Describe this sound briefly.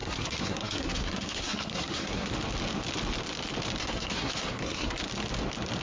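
Heavy rain drumming on a moving car's roof and windscreen, heard from inside the car, with steady road and engine noise underneath.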